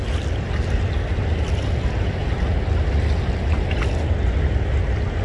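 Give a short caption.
Steady rush of turbulent river water in the tailwater of a dam running with its floodgates open, with a low, gusty rumble of wind on the microphone.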